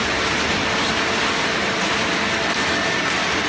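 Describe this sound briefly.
Fully automatic horizontal hydraulic baling press running.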